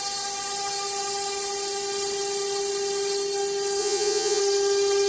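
ATC CNC wood router's spindle running with a steady high whine while its bit cuts a board, over a broad hiss of cutting, growing slightly louder near the end.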